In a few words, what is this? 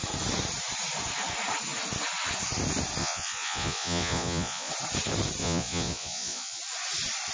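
steam cleaner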